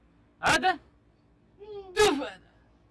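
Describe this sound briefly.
A short, loud noisy swish.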